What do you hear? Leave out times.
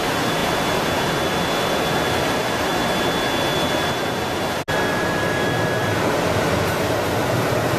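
Vortex D1 cook-quench-chill machine running: a steady rushing wash of water churning through its rotating perforated drum.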